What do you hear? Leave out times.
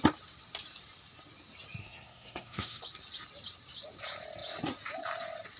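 Asian elephants browsing in scrub: scattered sharp cracks and snaps of branches and rustling leaves as they feed.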